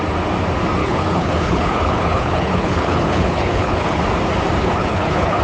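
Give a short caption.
Hong Kong MTR M-train metro car running in service, heard from inside by the doors: a steady rumble of wheels on rail.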